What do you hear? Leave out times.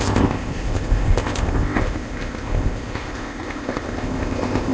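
2022 Nukeproof Dissent Comp mountain bike descending a rough dirt trail: a steady low rumble of tyres rolling over dirt and rocks, with frequent sharp clatters and knocks from the bike.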